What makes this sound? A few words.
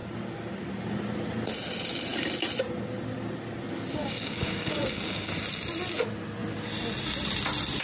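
arc welder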